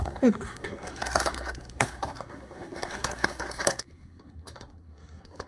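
Small plastic monster toy rolled back and forth across a wooden table on its bottom wheel, an irregular clicking and rattling that stops about three and a half seconds in.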